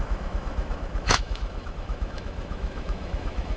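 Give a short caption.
Motorbike engine running steadily at low speed while riding, a low pulsing hum.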